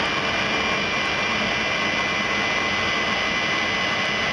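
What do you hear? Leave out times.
Jet truck's turbine engine running steadily: a loud, even rushing noise with a thin, steady high-pitched whine over it.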